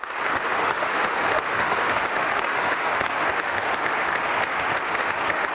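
An audience applauding, many hands clapping steadily and loudly.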